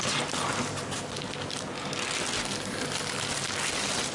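Clear plastic packaging crinkling as a new laptop keyboard is pulled out of its wrapping, with a few sharper crackles.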